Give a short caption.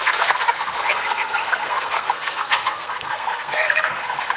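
A large flock of native free-range chickens clucking and calling all at once, many overlapping short calls forming a steady din.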